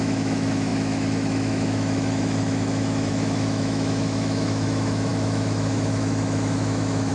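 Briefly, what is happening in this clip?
Small airplane's engine and propeller running at a steady cruise, a constant loud drone with a deep hum, heard from inside the cabin.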